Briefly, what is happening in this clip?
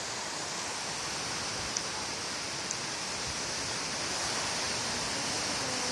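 Ocean surf breaking and washing up the beach, a steady rushing hiss of waves.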